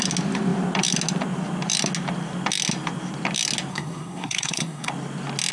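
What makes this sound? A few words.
ratchet wrench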